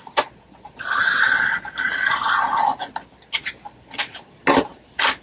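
Sliding-blade paper trimmer: the cutter head is drawn along its rail, slicing through paper for about two seconds with a short break midway, followed by a few light clicks and taps as the paper is handled.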